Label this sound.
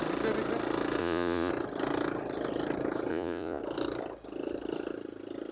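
quad bike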